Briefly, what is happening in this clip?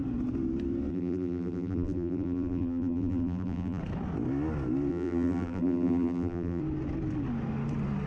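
Off-road racing motorcycle engine being ridden hard.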